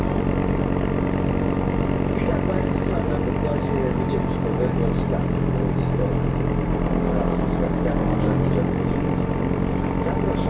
Jezioro Wdzydze - Rejs
Dźwięk nagrany podczas Rejsu w ramach projektu : "Dźwiękohistorie. Badania nad pamięcią dźwiękową Kaszubów".